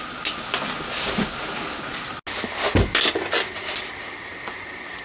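Handling noise: a low thump and a short run of light knocks and clicks about three seconds in, over faint room noise with a thin steady high hum.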